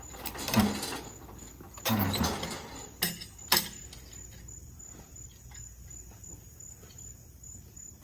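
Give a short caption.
Insects chirring steadily at a high pitch, with scattered knocks and rustles from someone moving around and handling things.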